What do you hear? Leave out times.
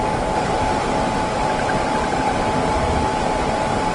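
Steady hiss with a constant whine just under 1 kHz running under it, unchanging throughout: the recording's background noise floor, with no other sound.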